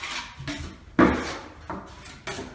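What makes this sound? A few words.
putty knife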